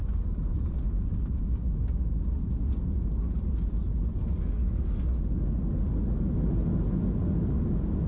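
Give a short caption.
Jet airliner cabin noise during landing, heard from a seat over the wing: a loud, steady low rumble of engines and airflow.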